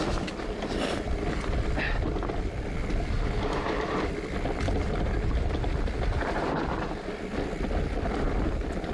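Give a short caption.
Wind buffeting the microphone over the tyre noise of a mountain bike riding a dirt trail, with scattered knocks and rattles from bumps.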